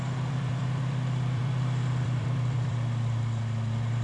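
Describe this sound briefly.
Mercedes-Benz G-Class engine running steadily under load as the 4x4 crawls through deep mud.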